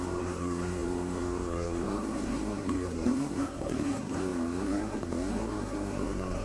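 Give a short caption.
Dirt bike's single-cylinder four-stroke engine running at steady low revs.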